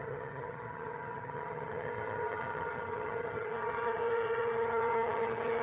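Racing hydroplane engine running flat out, a steady high-pitched whine that grows slightly louder toward the end.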